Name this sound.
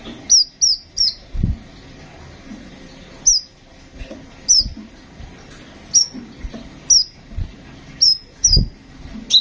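sunbird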